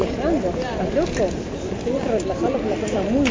Maastricht, Pays-Bas - Onze-Lieve-Vrouw church
In front of the Onze-Lieve-Vrouw church, it's a cobblestones square. People are discussing quietly. I'm entering in the church and in the chapel, the door grinds, and after I go out. A touristic group is guided. At twelve, the bell is ringing angelus.
Maastricht, Netherlands, 20 October 2018, 12:00